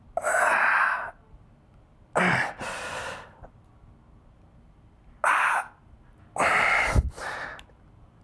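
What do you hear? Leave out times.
A man's heavy, strained breathing during a hard set of upright rows pushed toward failure.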